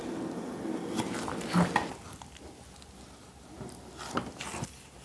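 A knife slicing the rind off a raw pork belly, with soft wet squishing of the fat and skin and scattered light taps on the wooden cutting board.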